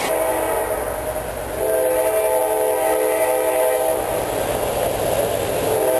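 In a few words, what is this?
train horn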